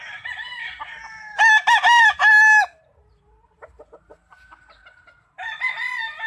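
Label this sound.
rooster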